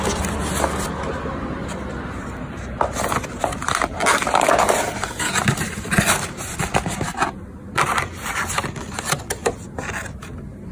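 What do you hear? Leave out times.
Cardboard box and plastic treat packaging being handled and rustled.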